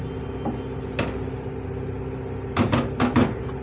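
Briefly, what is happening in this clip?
Wooden spatula scraping and knocking against a steel kadhai as wheat flour is stirred and roasted in ghee over low heat. Irregular taps.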